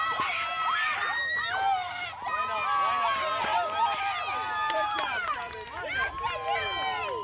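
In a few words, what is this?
softball bat, crowd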